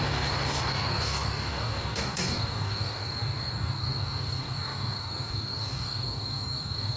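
Steady high-pitched insect trill over a low background hum, with a couple of light clicks about two seconds in.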